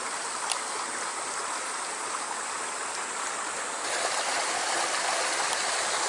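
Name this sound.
stream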